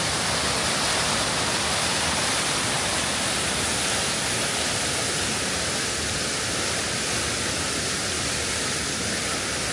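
River whitewater rapids and a small waterfall rushing loudly and steadily.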